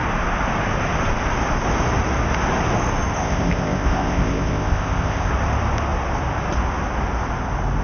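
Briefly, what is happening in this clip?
Steady road traffic: cars driving past on a busy street, with wind rumbling on the microphone.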